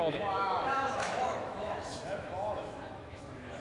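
Men's voices calling out and talking on the field, not close to the microphone. There is a loud call right at the start, then more talk through the first second and a half, in a large indoor sports hall.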